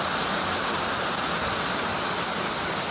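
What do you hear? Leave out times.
Steady rush of water spilling over a sandstone ledge into a rock pool below, a small waterfall.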